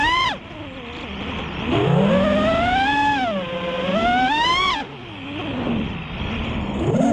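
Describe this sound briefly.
FPV quadcopter's Emax Eco 2207 1700 kV motors spinning Gemfan Hurricane 5146 propellers, heard from the onboard camera as a whine. The pitch rises and falls with the throttle.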